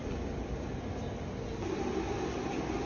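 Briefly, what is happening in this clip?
Banana fritters deep-frying in a large wok of hot oil.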